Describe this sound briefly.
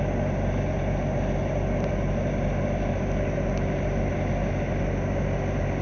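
Bobcat A300 skid steer's diesel engine idling steadily.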